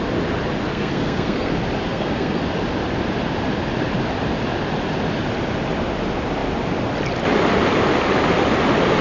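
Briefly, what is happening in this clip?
Mountain stream water rushing steadily.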